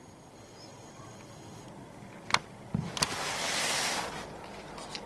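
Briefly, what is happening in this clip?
A single shot from a Logun Solo PCP air rifle.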